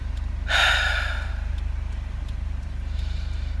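A woman lets out one long, breathy sigh about a second in, over the steady low hum of a car's cabin.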